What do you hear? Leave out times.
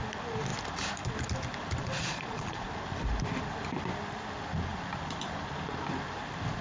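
Irregular clicking and tapping on a computer keyboard and mouse, a few scattered clicks at a time with short pauses between them.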